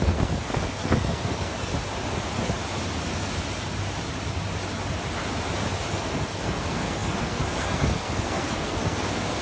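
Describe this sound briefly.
Steady, loud rush of driving rain and strong wind ahead of an EF3 tornado.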